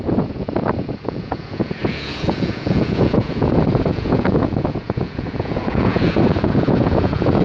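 Wind buffeting the microphone of a moving vehicle, with road and engine noise beneath, rising and falling in gusts.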